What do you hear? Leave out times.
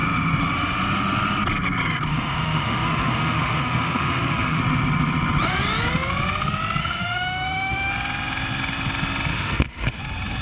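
Traxxas 1/10-scale RC car's electric motor and drivetrain whining at speed, the pitch rising and falling several times as the car speeds up and slows, over a steady low rumble.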